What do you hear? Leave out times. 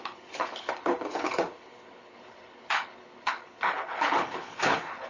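Handling noises from a cardboard box and a paper packing slip: scattered soft knocks, scrapes and rustles.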